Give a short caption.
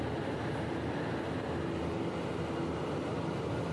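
Humidification plant's air-handling machinery running around a rotary drum air filter. It makes a loud, steady rush of air with a constant machine hum.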